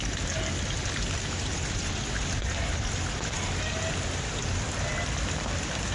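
Water pouring from the end of a hydraulic ram pump's half-inch PVC delivery pipe, splashing steadily onto stones and a shallow puddle, with a few sharp ticks.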